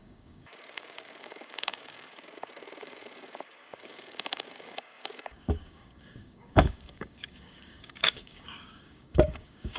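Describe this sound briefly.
Wooden knocks of branches and logs being handled and set down.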